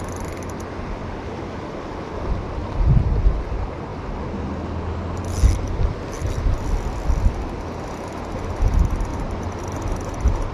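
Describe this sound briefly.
Spinning reel cranked through retrieves.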